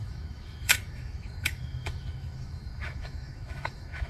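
A handful of short, sharp plastic clicks and knocks as a battery mini chainsaw is handled and turned over, the loudest about a second in. Underneath, a faint steady insect chirr and a low outdoor rumble.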